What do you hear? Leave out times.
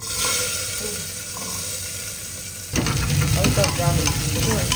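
Chopped onions frying in hot oil in a pressure cooker on a gas stove. A few light knocks of cookware.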